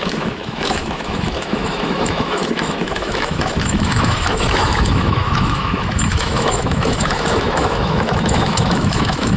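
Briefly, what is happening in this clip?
Hardtail mountain bike riding down a dirt forest trail: tyres rolling over dirt and twigs, with the bike rattling and knocking over bumps and roots.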